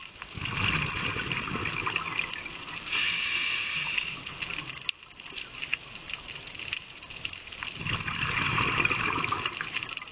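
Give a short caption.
Scuba diver breathing slowly through a regulator underwater.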